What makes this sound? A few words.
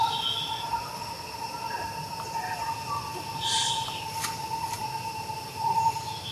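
birds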